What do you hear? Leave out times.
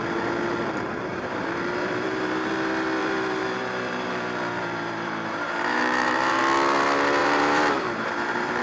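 Ducati 1098's L-twin engine heard from on board, its note falling and rising with the throttle.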